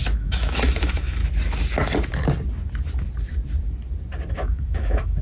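Cash envelopes and banknotes being handled: faint rustling and sliding, with two light clicks about two seconds in.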